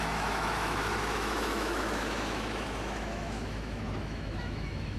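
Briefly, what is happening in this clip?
Tractor engines running as tractors drive past in a parade.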